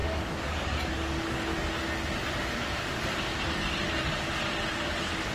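Fifth-generation Hong Kong Peak Tram, a cable-hauled funicular car, running on its track: a steady rumble and running noise, with a faint hum for about two seconds near the start.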